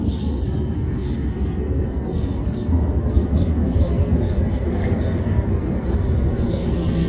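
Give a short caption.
Small birds chirping steadily in many short calls, over a steady low rumble.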